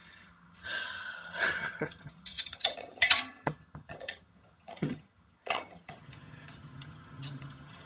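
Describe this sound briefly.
Scattered metallic clicks, clinks and scrapes of a homemade valve spring compressor and valve parts against a Tecumseh OHV engine's cylinder head while a valve spring is compressed and its keepers fitted.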